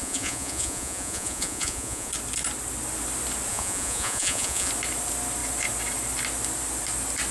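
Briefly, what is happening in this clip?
Small metal clicks and taps at irregular intervals, with a faint steady hum beneath: socket-head bolts being handled and set by hand into the cover of a belt-driven fuel pump.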